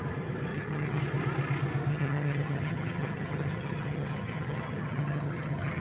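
Diesel engine of a KAI CC206 diesel-electric locomotive passing at close range with a passenger train, a steady pulsing drone.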